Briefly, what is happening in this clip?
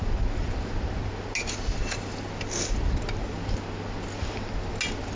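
Metal spoon clinking against a steel bowl now and then while stirring chopped watermelon, about ten sharp clinks scattered through, over a steady low hum.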